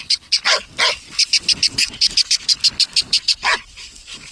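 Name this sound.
dog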